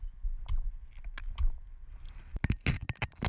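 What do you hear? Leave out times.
Ice axe picks and crampon points repeatedly striking and chipping into water ice during a steep ice climb.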